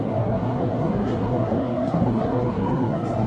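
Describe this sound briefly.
Shinkansen bullet train running at speed, heard from inside the passenger cabin: a steady rumble of wheels and air noise with a constant mid-pitched hum.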